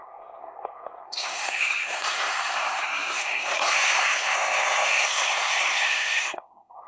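Aerosol whipped cream can spraying through its nozzle into a plastic dome lid: a steady hissing squirt that starts about a second in and cuts off suddenly about five seconds later, with one sharp click partway through. Faint handling noise before and after.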